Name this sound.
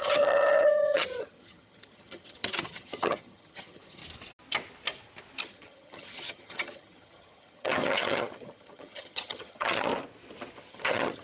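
rooster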